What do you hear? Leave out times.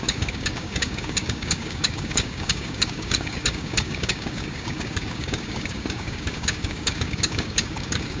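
Yoshida Type D petroleum engine running steadily, driving a straw rope making machine.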